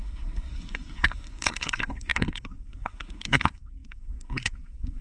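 Seawater sloshing and splashing against a camera held at the waterline, with irregular sharp splashes and knocks over a low rumble. It turns duller and muffled about four seconds in as the camera dips under the surface.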